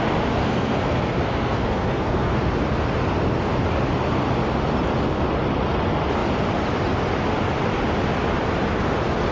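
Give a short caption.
Engines running steadily, a low drone under an even wash of noise, with no sharp events.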